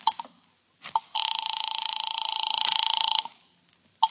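A telephone ringing once, for about two seconds with a fast flutter, as the call goes through. A couple of clicks on the line come before it.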